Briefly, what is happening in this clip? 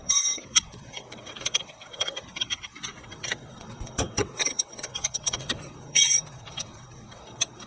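Light metallic clicks and clinks of bolts and tools being worked.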